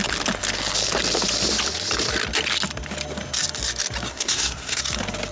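Cardboard box and styrofoam packing being handled and pulled apart, a dense run of crackles, creaks and sharp clicks.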